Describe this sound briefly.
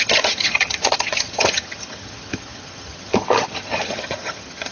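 Compost being sprinkled and crumbled by hand over a plastic seed tray as a light covering on planted corms. It makes faint, irregular rustling and crunching in short bursts.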